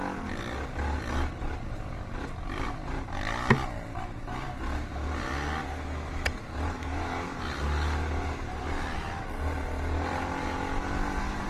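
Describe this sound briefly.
Single-cylinder off-road engine of a dirt bike or quad, revving up and down continuously as it is ridden along a dirt trail, heard from on board with wind buffeting the microphone.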